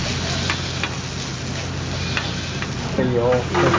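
Pancake batter sizzling in hot oil on a flat griddle as it is spooned out and pressed into shape with a plastic spoon, with a few light clicks of the spoon. A voice comes in near the end.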